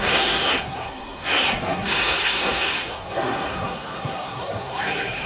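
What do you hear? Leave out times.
HORKOS NJ60 machining center running with a steady high whine, broken by five short hissing blasts of air.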